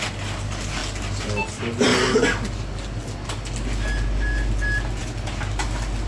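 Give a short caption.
Packaged goods being handled on shop shelves: scattered short rustles and knocks over a steady low hum.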